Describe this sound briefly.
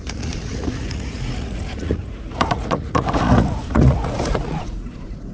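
Handling sounds of a baitcasting reel being cranked from a kayak: small clicks over a steady low background.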